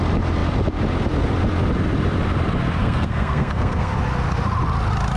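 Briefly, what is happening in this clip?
Rental kart running at racing speed, its motor's whine slowly falling and rising in pitch with speed through the corners, over a heavy low rumble with wind on the microphone.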